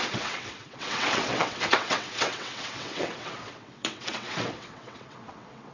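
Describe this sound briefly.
Large cardboard box being opened and handled.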